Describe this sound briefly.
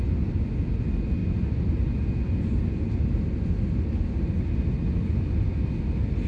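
Steady cabin noise of an Airbus A320 jet airliner climbing after take-off: a deep, even rumble of the jet engines and rushing air, with a faint high whine.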